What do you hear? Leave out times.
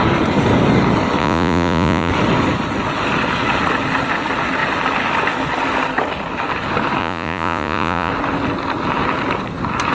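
Mountain bike rolling fast down a dirt and gravel trail: steady tyre noise and rattling of the bike.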